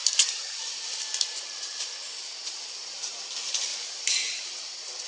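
Outdoor ambience: a steady high hiss that swells suddenly a little past the middle and then eases off, with a few sharp clicks. The loudest click comes near the end.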